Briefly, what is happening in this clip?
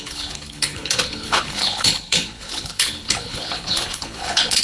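Click-type torque wrench clicking as wheel nuts are torqued down, each click marking the set torque of 140 Nm reached, with metal clinks from the socket on the nuts.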